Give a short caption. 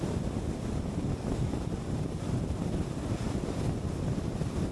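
Steady wind rush and road rumble of a car driving at speed, a deep, even roar buffeting the microphone without a break.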